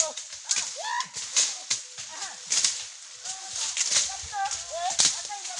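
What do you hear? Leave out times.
Voices talking back and forth, with scattered sharp swishes and strikes of a machete cutting through dry brush.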